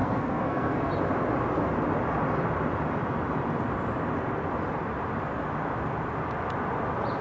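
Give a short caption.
Boeing 787-9 Dreamliner on approach with its landing gear down.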